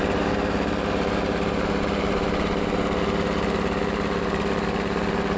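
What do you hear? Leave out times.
Big articulated tractor diesels running steadily under load while pulling tillage implements.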